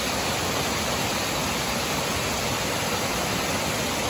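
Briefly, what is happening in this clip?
Water pouring over small stepped stone weirs into a shallow pool: a constant, even rushing with no change in level.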